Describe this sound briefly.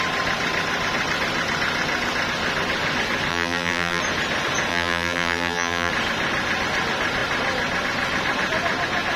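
Band sawmill running steadily as it saws a mahogany log into long boards, an even, continuous machine noise.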